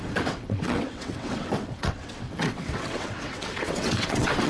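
Handling noises: cloth rustling and about five short knocks as things are moved about at a wooden dresser drawer.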